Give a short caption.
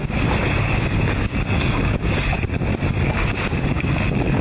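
Strong wind buffeting the microphone, steady and loud, over the rush of choppy water and the low drone of the camera boat's engine.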